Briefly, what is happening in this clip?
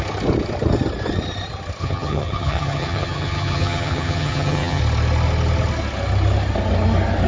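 JCB 3DX backhoe loader's diesel engine running as the machine manoeuvres with its front loader bucket.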